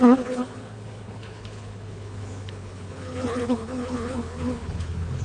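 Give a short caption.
Agitated honey bees buzzing close around the beekeeper.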